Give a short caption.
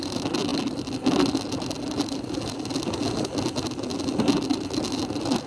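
Wind buffeting a bicycle-mounted camera's microphone on a fast road-bike descent, mixed with tyre and road noise from the asphalt.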